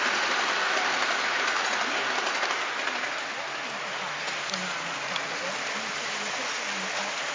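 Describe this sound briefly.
Model trains running on the layout track.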